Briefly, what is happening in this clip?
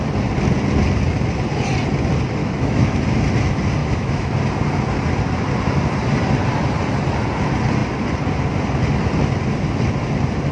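Steady road noise inside a moving car's cabin at highway speed: tyres on the pavement and the engine running, with a low, even rumble.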